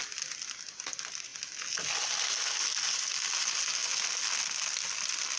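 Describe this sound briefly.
Sardine-and-cracker patties sizzling in hot oil on a flat griddle as they brown, a steady hiss with frequent sharp crackles and pops.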